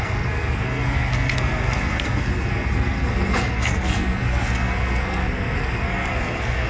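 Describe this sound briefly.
A steady low rumble runs throughout.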